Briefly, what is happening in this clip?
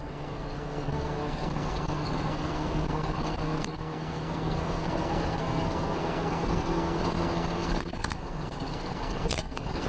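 Mitsubishi Delica pickup's engine heard from inside the cab at full throttle on the highway, its pitch climbing slowly as the truck gains speed, over steady road and wind noise.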